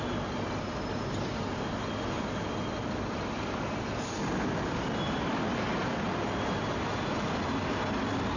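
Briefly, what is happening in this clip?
Heavy HOWO dump trucks' diesel engines running steadily.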